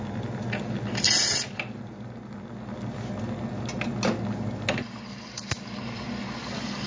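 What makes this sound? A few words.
espresso machine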